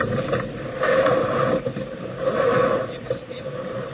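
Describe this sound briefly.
Wind and water noise aboard a sailing yacht, with repeated louder bursts of rustling and scraping as the crew handles the sails and lines.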